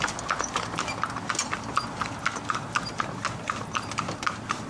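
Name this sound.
horse hooves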